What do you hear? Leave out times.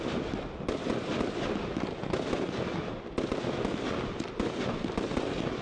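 Brothers Pyrotechnics 'Fireworks Crazy' barrage cake firing a rapid, unbroken stream of shots and small bursts, with a few brief dips in the pace.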